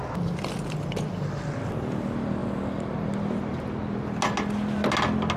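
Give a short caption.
Steady low engine hum.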